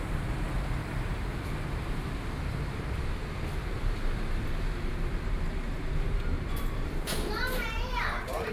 Wende Rd., Taipei City - Traffic Sound
Traffic Sound, Walking into the convenience store, Checkout